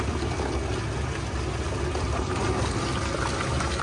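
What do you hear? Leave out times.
VS-2260 plastic shredder running under load, chewing lumps of plastic into flakes: a steady low machine drone with frequent small cracks and clicks of plastic being cut.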